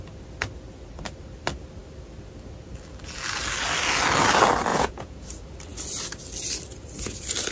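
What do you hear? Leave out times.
Masking tape being peeled off denim fabric.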